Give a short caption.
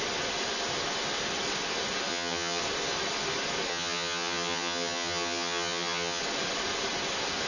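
Steady, even hiss of noise that never changes, with a faint steady tone underneath.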